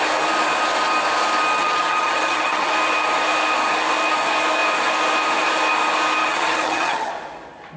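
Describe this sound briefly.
Handheld hair dryer blowing on a wet watercolour painting to dry the paint.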